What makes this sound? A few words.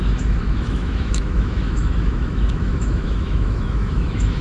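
ambient noise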